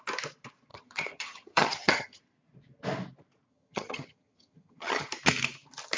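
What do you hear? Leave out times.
Crinkly plastic wrapping being torn and scrunched by hand, in irregular crackling bursts with short pauses, as a sealed box of trading cards is unwrapped.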